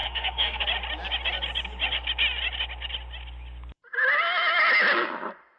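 A dense chorus of rapid animal calls over a low hum, cut off abruptly about three and a half seconds in. Then a horse gives one long, wavering whinny, and a second whinny starts right at the end.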